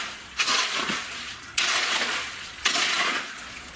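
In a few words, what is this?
cement mortar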